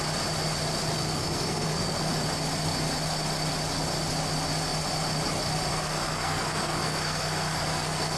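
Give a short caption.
A car engine idling steadily, clunking away with an even low pulsing hum.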